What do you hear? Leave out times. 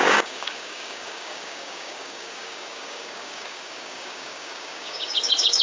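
Two-stroke trials motorcycle engine running and revving as the bike climbs over logs.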